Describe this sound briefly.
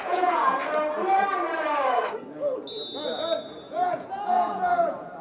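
Several people's voices calling and shouting at a football match, mostly unclear.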